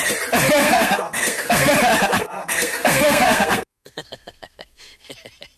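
Male lion roaring: four long, loud, harsh calls, then a run of short grunts that fade away at the end of the roar.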